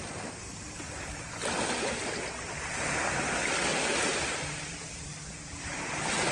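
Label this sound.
sea waves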